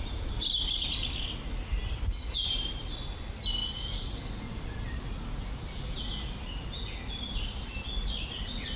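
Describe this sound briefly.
Small woodland birds chirping and calling, many short, varied notes overlapping, over a low background rumble.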